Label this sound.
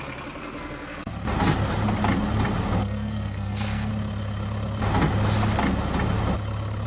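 excavator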